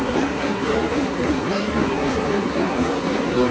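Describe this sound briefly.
Diesel engine of a self-propelled on-track maintenance machine running steadily as it travels along the rails, a continuous low hum with no break.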